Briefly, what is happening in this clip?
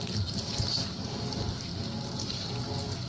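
A hand beating thick, moist bara batter in a stainless steel bowl: soft, irregular wet slapping and squelching, with a few light ticks.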